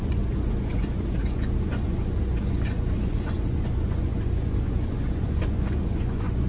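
Steady low hum inside a parked car's cabin, with faint, scattered crunching and smacking of someone chewing a fried chicken tender sandwich with pickles.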